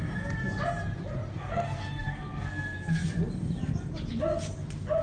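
Short bird calls repeating about once a second, with leaves rustling as a hand moves through a potted pothos.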